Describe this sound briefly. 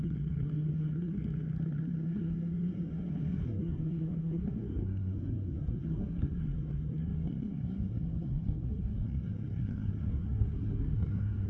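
Ducati Panigale motorcycle engine heard from on board while riding, rising in pitch as it pulls through the gears.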